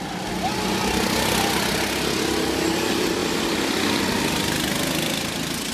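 Go-kart engines running on a track. The sound swells as a kart passes close by, is loudest in the middle, and fades near the end.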